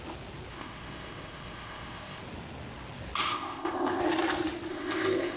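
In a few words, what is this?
model train motor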